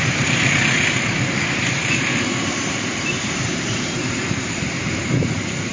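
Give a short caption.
Container freight train passing at speed.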